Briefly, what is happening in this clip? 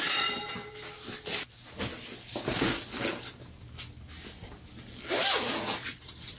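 A door worked by hand.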